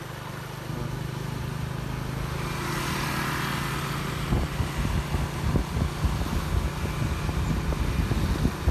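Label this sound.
motorbike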